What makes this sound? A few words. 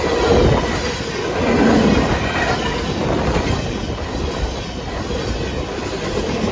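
freight train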